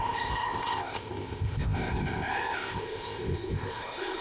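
RC deep-vee speedboat's motor whining at full throttle, its pitch dropping off about a second in, then rising and falling several times as the throttle is worked, over the rush of the hull on the water.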